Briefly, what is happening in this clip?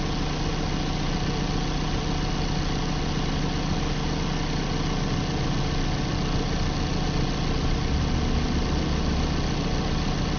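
2014 Mazda CX-5's 2.5-litre four-cylinder engine idling steadily, running much better after work on a cylinder 2 misfire.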